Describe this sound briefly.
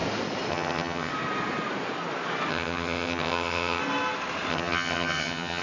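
Blackpool heritage trams running past on the promenade track: the illuminated Western Train tram and its trailer car roll by with steady wheel and running noise, and a Balloon double-decker tram approaches.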